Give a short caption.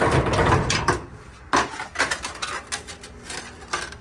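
Knocks, clunks and rattles of a clothes dryer's sheet-metal panels and parts being taken apart, with short runs of a cordless impact driver.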